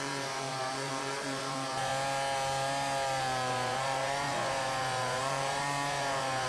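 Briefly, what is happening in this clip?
Homelite XL 26.2cc two-stroke chainsaw power head driving a Cobra chainsaw winch, running steadily with a slightly wavering pitch as it winds in cable under the load of pulling a car.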